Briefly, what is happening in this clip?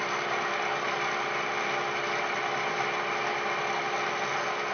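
Band saw blade sharpening machine running: the motor and abrasive grinding wheel make a steady whirring hum.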